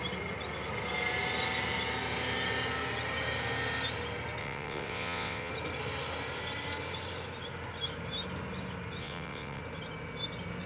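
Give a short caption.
Cat 623 paddle scraper's diesel engine working under load while its elevator paddles clank and scoop dirt into the bowl.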